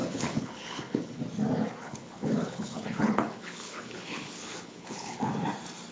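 Two boxer dogs play-growling and grunting in short, irregular bouts while tugging at a toy together.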